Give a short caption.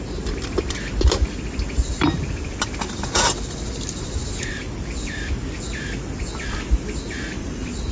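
Small metal clicks and clinks as a folding canister camping stove is handled and its pot supports unfolded.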